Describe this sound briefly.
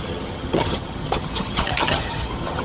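Light clicks and knocks of small cast-resin orgonite pieces being picked up and set down against one another, on cardboard and in a silicone mould.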